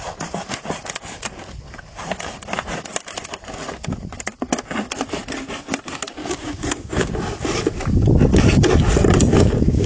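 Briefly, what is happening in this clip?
An Extrema Ratio NK3 neck knife cuts through a thin plastic water bottle, and the plastic crackles and scrapes in many small clicks.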